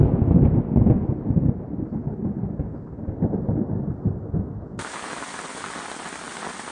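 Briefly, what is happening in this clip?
Strong wind gusting over the microphone: a low, uneven rumble with repeated surges.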